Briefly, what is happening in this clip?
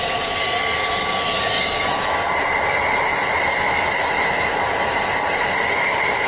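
Handheld hair dryer switched on and running steadily, blowing on the hairline to dry freshly applied lace glue.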